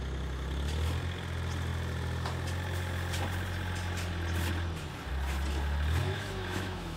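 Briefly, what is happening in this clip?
Compact wheel loader's engine running as it clears snow, the engine note rising and falling as it moves and pushes, with a few knocks.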